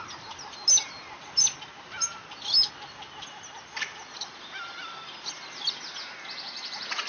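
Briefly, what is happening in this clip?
White-browed crake calling.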